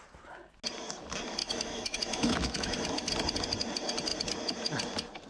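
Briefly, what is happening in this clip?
Mountain bike riding on a forest singletrack.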